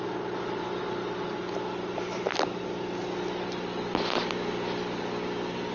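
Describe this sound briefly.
Steady low electrical hum from running aquarium equipment, broken by a few brief sharp clicks.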